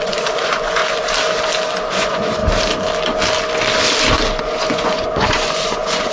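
Paper manuals and kit contents being handled and packed into a cardboard kit box: a run of rustling and small knocks and taps. A faint steady hum runs underneath.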